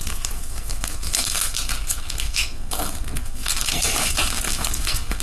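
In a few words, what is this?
foil wrapper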